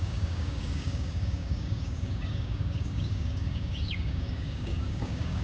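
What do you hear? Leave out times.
Outdoor ambience.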